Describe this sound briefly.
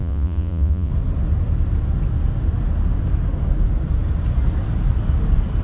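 Steady low rumble of street traffic.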